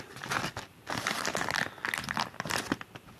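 A shiny plastic blind-bag toy package crinkling and tearing as it is handled and opened by hand: a quick, irregular run of crackles with a couple of short pauses.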